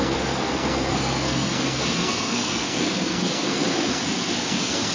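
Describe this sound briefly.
Northern Ireland Railways diesel multiple unit running through the station on a curve.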